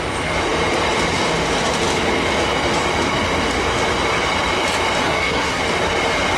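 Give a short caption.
A Freightliner Class 66 diesel locomotive.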